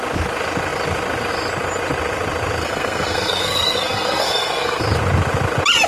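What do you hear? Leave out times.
Spotted hyena cubs whining and squealing in high, wavering cries, several times.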